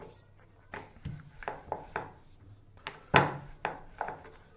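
Wooden rolling pin rolling wheat dough thin on a wooden board: an irregular string of short rubbing strokes and light knocks of wood on wood, the loudest a little past the middle.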